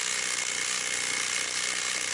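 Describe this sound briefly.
A DeWalt-branded 20 V cordless impact driver hammering steadily as it drives a long wood screw all the way into a wooden block.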